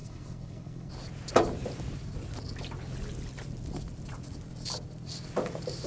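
Small boat's outboard motor idling steadily in neutral, with a sharp knock about one and a half seconds in and a smaller one near the end.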